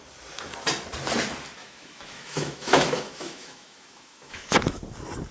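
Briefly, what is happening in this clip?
Cardboard packaging being opened and handled.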